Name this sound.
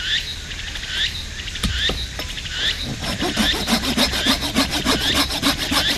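hand saw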